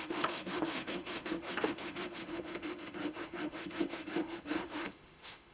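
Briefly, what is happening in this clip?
Coating being scratched off an Illinois Lottery Black scratch-off ticket.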